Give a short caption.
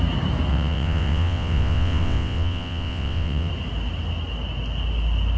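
A night-time chorus of insects makes one steady, high-pitched trill.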